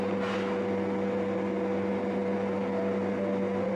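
Steady hum: a low tone with a fainter, higher tone above it, holding even throughout.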